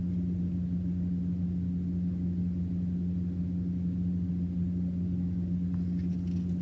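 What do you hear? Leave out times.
Steady low hum of room noise.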